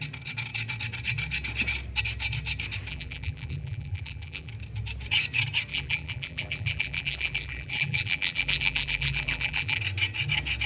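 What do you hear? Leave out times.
A steel screwdriver scraping the inside of a car brake drum in rapid, rasping strokes, with a few brief pauses.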